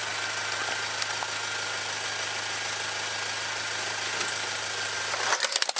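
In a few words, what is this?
plastic toy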